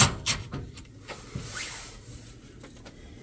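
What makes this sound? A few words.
impact driver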